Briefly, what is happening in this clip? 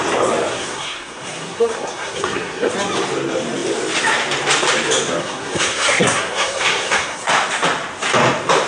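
Low murmur of voices in a council hall, with paper ballots rustling as they are taken from a ballot box and unfolded for counting.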